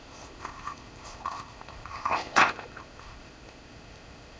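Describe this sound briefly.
Small cardboard blind box handled and torn open by hand.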